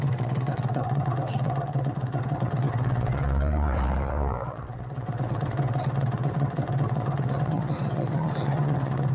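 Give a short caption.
Kawasaki Ninja R's 150 cc two-stroke single idling steadily on the stand while its carburettor air screw is set for idle and throttle response after the Super KIPS power valve adjustment.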